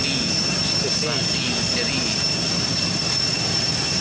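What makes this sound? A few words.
ambient noise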